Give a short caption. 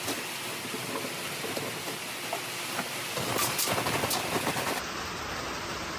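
Oak lump charcoal pouring out of a paper bag and clattering onto the metal charcoal grate of a kettle grill.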